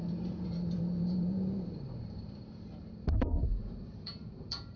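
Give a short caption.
Hand work on a steel channel with bolts and a ratchet wrench.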